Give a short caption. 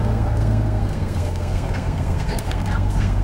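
Bus engine and drivetrain heard from inside the passenger cabin while the bus drives, a steady low drone.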